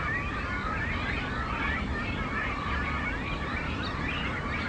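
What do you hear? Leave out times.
Great cormorant breeding colony calling: many short, high, squiggly calls overlapping in a continuous chorus, over a steady low rumble.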